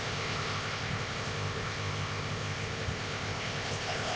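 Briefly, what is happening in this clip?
CLAAS Lexion combine harvester cutting wheat, with a John Deere tractor and grain trailer alongside: a steady engine and threshing drone with a few held whining tones. It grows gradually louder as the machines come closer.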